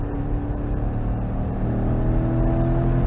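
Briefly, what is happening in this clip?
Chevrolet Corvette C7 Grand Sport's 6.2-litre V8 running hard on a race track, heard from inside the cabin under heavy road and tyre rumble.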